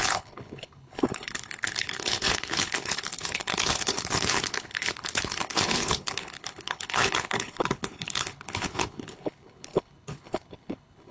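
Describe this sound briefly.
Foil wrapper of a 2013 Topps Mini baseball card pack being torn open and crinkled.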